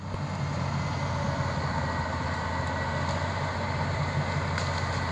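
Crawler bulldozer clearing land: its diesel engine runs steadily with a low drone under the general machine noise, fading in over the first second.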